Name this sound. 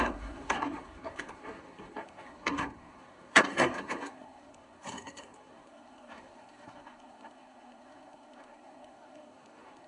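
welder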